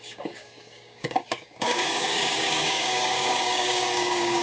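NutriBullet personal blender: clicks and knocks as the cup is seated and twisted onto the base, then about two seconds in the motor starts with a loud, steady whir. It is puréeing canned chipotle peppers in adobo sauce with lime.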